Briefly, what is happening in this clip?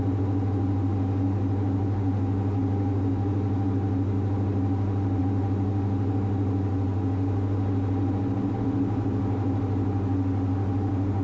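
Twin-engine Diamond DA42's engines and propellers droning steadily, heard from inside the cockpit: a constant low hum with several held tones above it.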